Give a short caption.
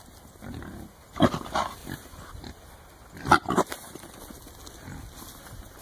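Herd of wild hogs grunting and squealing.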